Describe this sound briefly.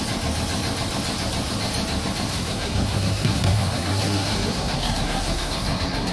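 Steady hiss of compressed air from a spray gun on an air hose, over a continuous engine-like hum.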